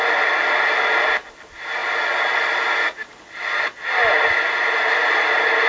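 Cobra 148GTL CB radio receiving open-channel static and band noise on the 11-metre band, with a faint steady whistle. The sound cuts out briefly about four times as the channel knob is clicked up through the channels.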